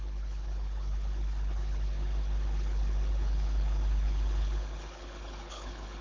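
Loud electrical mains hum in the audio chain: a deep steady buzz with fainter steady hum tones above it and an even hiss, easing a little near the end.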